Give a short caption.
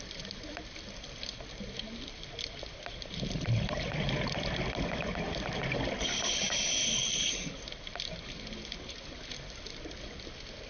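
Scuba diver breathing through a regulator underwater.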